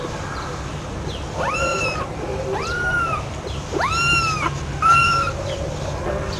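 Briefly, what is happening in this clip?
Young kittens mewing.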